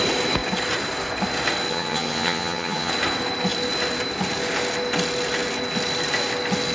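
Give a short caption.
Automatic clay extruding and packing machine running.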